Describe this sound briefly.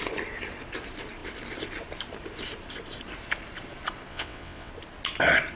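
Close-up eating sounds: a person chewing and sipping stew broth from a spoon.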